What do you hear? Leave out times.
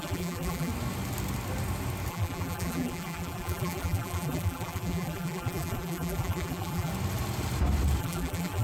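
Green beans and onions frying in a pan, a steady sizzle.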